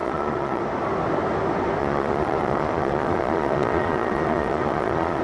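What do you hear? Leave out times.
New York City Subway 7 train pulling out of a station.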